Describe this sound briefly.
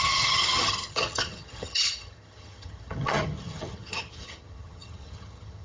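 Aerosol spray paint can: a few sharp clicks and rattles.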